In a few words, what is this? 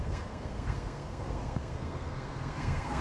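street noise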